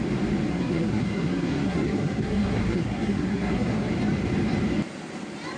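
Jet airliner on its landing rollout, heard inside the cabin: a loud low rumble that starts abruptly and cuts off suddenly about five seconds in.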